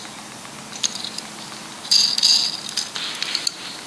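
Fingers handling a 1:64 Hot Wheels Batmobile diecast toy car: a light click about a second in, a brief scratchy rubbing a little after two seconds, and a sharper click near the end.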